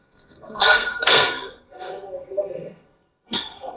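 Weight plates clinking and rattling on a barbell as it is curled: two loud clanks about a second in, weaker sounds after them, and another clank near the end.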